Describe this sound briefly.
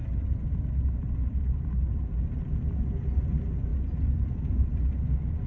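Steady low rumble of storm wind and heavy seas on an oil tanker's deck, with the wind buffeting the microphone.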